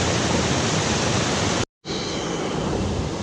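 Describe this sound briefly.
Steady rushing of falling water, a dense even roar.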